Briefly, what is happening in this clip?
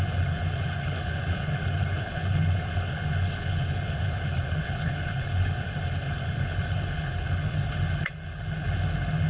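Steady cockpit noise of an Airbus A321 in flight on approach.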